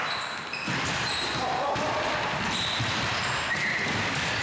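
Basketball game on an indoor court: the ball bouncing, short high squeaks and players' voices calling out.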